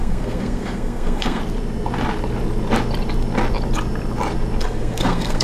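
A person chewing crunchy food spooned from a bowl, with scattered short crunches and light clicks of the metal spoon.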